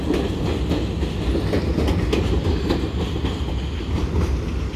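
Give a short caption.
New York City subway train of R46 cars rumbling along the platform track, with a steady clatter of wheels over rail joints and some wheel squeal.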